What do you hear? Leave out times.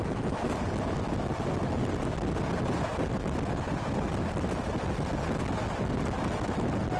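Wind rushing over the microphone at the open window of a moving passenger train, over the steady rumble of the train, which is hauled by an SU45 diesel locomotive.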